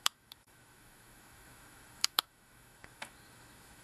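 A few short, sharp plastic clicks and taps from a hand gripping and handling a small battery-powered lamp rig, coming in pairs: two near the start and two a little after two seconds. Under them is a faint steady high whine.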